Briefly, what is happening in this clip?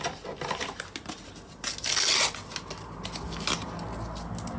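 A Panini sticker packet being torn open by hand.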